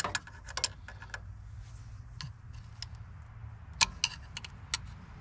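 Metal hand tools, pliers and a screwdriver, clicking and clinking against the diesel injection pump as it is pried at. There is a cluster of light clicks in the first second and a sharper clink about four seconds in, over a steady low rumble.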